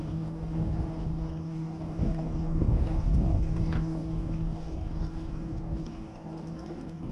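Steady low hum of a motor on a small fishing boat, with wind buffeting the microphone and water splashing against the hull.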